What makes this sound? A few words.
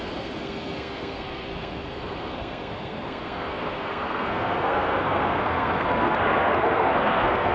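jet engine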